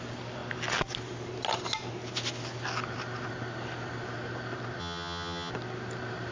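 Steady hum of a small electric fan in a small room, with a few sharp clicks and knocks between about a half and one and a half seconds in.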